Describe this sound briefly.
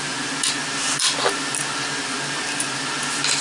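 Sharp metal clicks and clinks of a hard drive being taken apart by hand.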